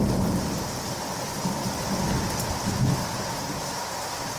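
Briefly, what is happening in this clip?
Heavy rain falling steadily, with low rumbles of thunder.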